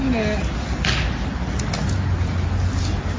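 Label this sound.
baseball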